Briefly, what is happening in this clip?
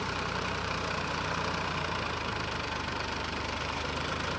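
Sonalika tractor's diesel engine running steadily under load as it pulls a rotavator on cage wheels.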